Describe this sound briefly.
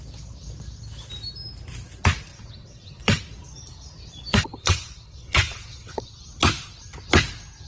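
A machete chopping into thin sapling trunks.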